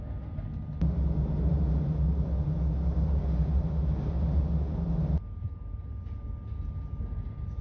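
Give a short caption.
Electric passenger train running, heard from inside the carriage.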